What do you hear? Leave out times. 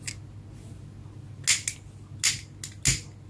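Handling noise from aluminium drink cans and a lighter.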